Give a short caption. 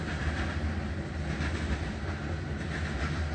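Manifest freight train's cars rolling past: a steady low rumble with the wheels clicking over rail joints.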